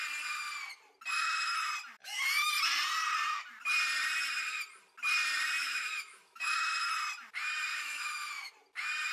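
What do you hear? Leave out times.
Film countdown leader.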